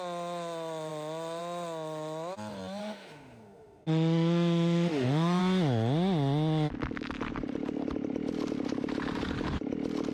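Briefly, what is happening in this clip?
Chainsaw engine revving up and down with throttle blips and running at full throttle.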